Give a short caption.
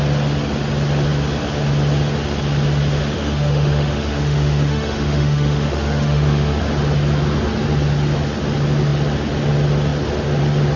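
Airboat's engine and air propeller running steadily under way, a loud constant drone with an even, slow pulsing in its low hum.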